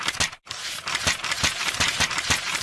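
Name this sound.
clicking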